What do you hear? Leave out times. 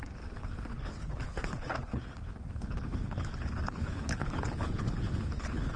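Mountain bike descending a rocky dirt singletrack: wind buffeting the microphone over the rolling of knobby tyres on gravel, with frequent clicks and knocks as the bike jolts over rocks.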